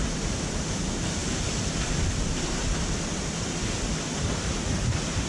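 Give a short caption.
A tall waterfall plunging onto rocks and a pool, giving a steady, even rush.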